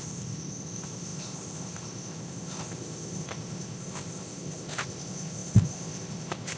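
A steady, high-pitched chorus of insects trilling in the forest, with scattered light footstep clicks on the trail and a single low thump about five and a half seconds in.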